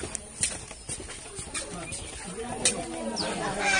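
Footsteps on a concrete walkway, a series of short clicks about every half second, under faint voices of people talking; one voice grows louder near the end.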